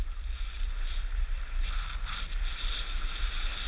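Wind buffeting the microphone of a camera worn by a skier moving downhill, over the steady hiss of skis sliding on hard-packed snow. The hiss grows louder about halfway through.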